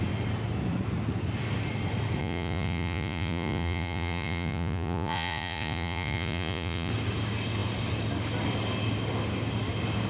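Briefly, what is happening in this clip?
Double-stack intermodal freight cars rolling past at speed.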